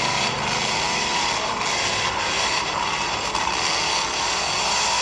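RC 4x4 crawler's drivetrain, its electric motor and gears whirring steadily while it crawls, with a faint pitch that wavers up and down.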